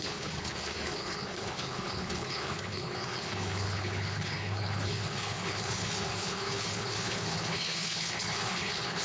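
Wooden spatula stirring thick, bubbling custard in a metal pan: faint soft scraping and patter, with a brief louder rasp about seven seconds in. A faint low hum joins about three seconds in.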